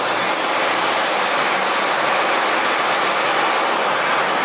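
A running machine on the job site: steady, loud mechanical rushing noise with no clear rhythm or pitch.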